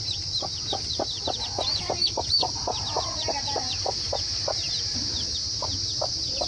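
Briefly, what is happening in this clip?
Domestic chicks peeping rapidly and continuously while a hen clucks low now and then, over a steady high hiss.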